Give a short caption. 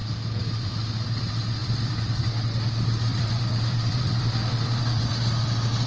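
John Deere 955 combine harvester running steadily while harvesting wheat, a low engine hum over the machinery noise, slowly growing louder as it comes closer.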